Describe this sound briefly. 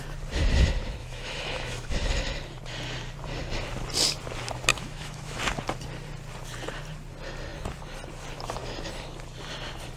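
Footsteps and rustling through low shrubs on a rocky shore.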